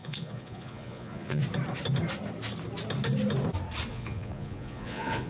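Scattered light clicks and taps of kitchen handling as rotis are turned by hand on an iron tawa.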